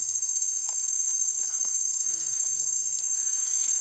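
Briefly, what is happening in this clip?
Steady, high-pitched chorus of forest insects droning without a break.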